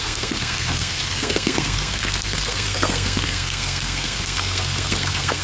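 Steady rain, with many separate drops hitting close by over an even hiss of rainfall, and a steady low rumble underneath.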